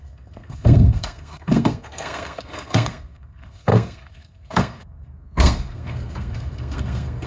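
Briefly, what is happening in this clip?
Household items being taken off wooden cabinet shelves and set down.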